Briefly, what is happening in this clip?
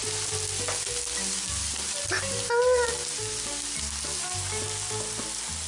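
Egg-coated tofu slices sizzling as they fry in oil in a pan, with a spatula moving them.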